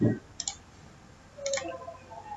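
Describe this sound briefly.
A few faint computer mouse clicks, spread out with pauses between them, while selecting a checkbox and pressing a button.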